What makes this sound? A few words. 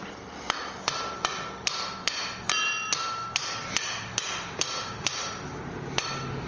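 hammer on anvil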